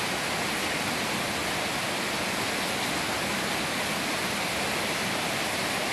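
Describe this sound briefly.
Steady rain falling on leafy trees: an even, unbroken hiss.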